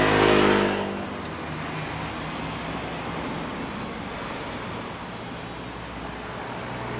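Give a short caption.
Street traffic with motor vehicles driving past.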